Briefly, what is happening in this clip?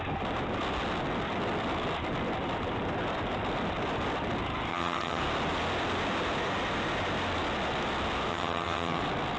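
Yamaha XTZ 750 Super Ténéré parallel-twin engine running steadily under way on a dirt track, heard from on board, mixed with wind on the microphone. The whole is loud and unbroken, its note wavering a little with the throttle.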